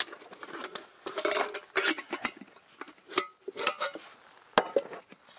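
Metal cookware and utensils clattering: a string of sharp knocks and clinks, a few of them ringing briefly.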